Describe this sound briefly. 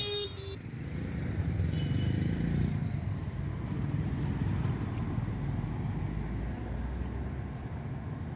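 City street traffic, a steady low rumble of engines and tyres.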